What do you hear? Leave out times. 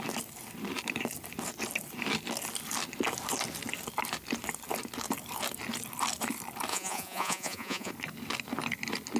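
Close-miked biting and chewing of a thick cream-filled macaron (a ttungkaron, banana-milk flavour): the crisp shell crunches between the teeth amid continuous irregular mouth clicks.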